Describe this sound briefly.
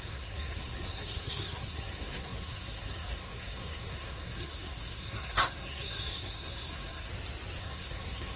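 Forest ambience: a steady high insect drone with a few short falling bird chirps over a low steady rumble.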